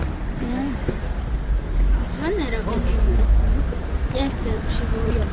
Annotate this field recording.
standing with my mkes at the castle...curious passangers...